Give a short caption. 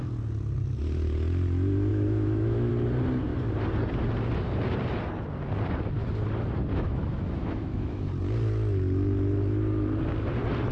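Kawasaki KLX140 pit bike's single-cylinder four-stroke engine being ridden hard around a dirt track.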